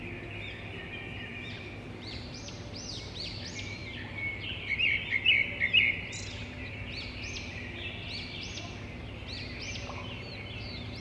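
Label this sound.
birds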